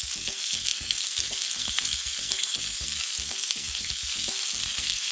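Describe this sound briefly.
Bacon, red onion rings and pineapple slices frying in a hot stovetop grill pan, a steady sizzle.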